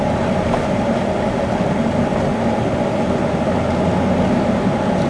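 Steady engine and tyre noise of a car driving slowly in traffic, heard from inside the cabin.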